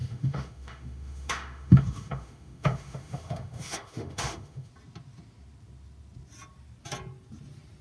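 Footsteps and wooden knocks as a large wooden cross is carried and stood on the floor against a wall, with the loudest knock about one and a half seconds in and handling noise around it.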